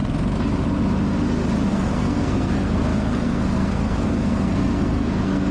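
Riding lawn mower's Briggs & Stratton engine running steadily at a constant speed, with its blade-engagement safety kill switch bypassed by a zip tie so that it no longer cuts out.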